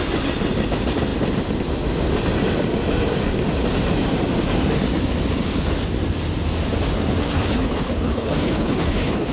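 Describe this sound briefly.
Freight cars of a Providence and Worcester train rolling steadily past. It is a continuous rumble and clatter of steel wheels on the rails.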